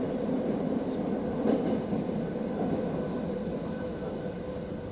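Tokyo Metro 9000 series subway train heard from inside the car, with steady running noise of wheels on rail and motor tones. It gets gradually quieter as the train slows toward its stop.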